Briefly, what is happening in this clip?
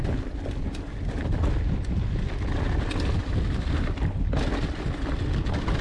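Mountain bike rolling fast down a leaf-covered dirt trail.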